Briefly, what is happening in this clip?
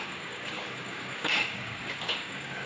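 Tips of stick props used as crutches tapping down on a hard floor as a person walks with them.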